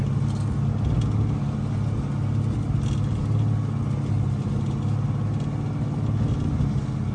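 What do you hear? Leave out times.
A boat's engine running steadily with a low, even hum, the boat underway on the open ocean.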